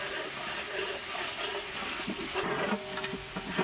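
Spiced oil-and-ghee masala sizzling and hissing in a large pot, with steam coming off it just after a splash of water. A metal spatula scrapes and stirs it in the second half.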